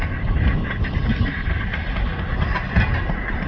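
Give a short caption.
Rail motorcar approaching along the track, its engine and wheels on the rails heard as a steady, rumbling run.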